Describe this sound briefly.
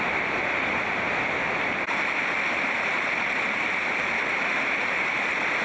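Steady, loud rush of an underground stream flowing over rocks in a cave passage.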